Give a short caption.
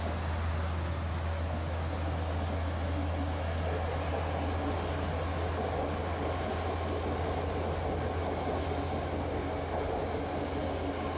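BART Fleet of the Future train pulling into the station along the platform and slowing to a stop, with a steady rumble and a faint motor whine.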